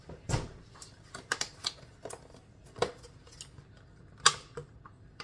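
Clear plastic food container being handled and opened: an irregular run of crackles and clicks, with sharp snaps about half a second in and again about four and a half seconds in.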